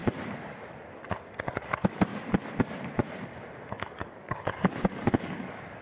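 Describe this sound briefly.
Aerial fireworks display: a barrage of shells bursting.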